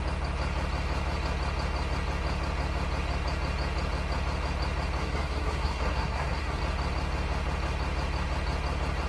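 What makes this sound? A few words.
engine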